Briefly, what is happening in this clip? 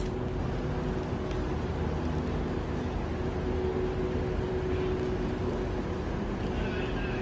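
Railway station platform ambience: a steady low rumble and hum, with scattered distant voices.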